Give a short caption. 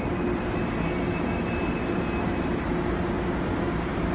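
Seoul Subway Line 2 train pulling into the platform and braking to a stop.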